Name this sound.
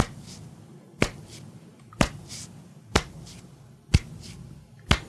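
footsteps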